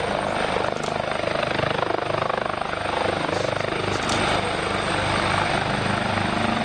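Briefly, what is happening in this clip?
Jet engines of a Boeing VC-25A (Air Force One, a four-engine 747) running at taxi power as it rolls past: a steady, loud whine and rumble with tones that slowly shift in pitch.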